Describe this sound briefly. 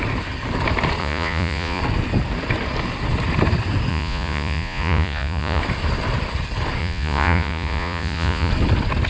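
Wind buffeting a moving microphone: a constant low rumbling rush that swells and dips unevenly.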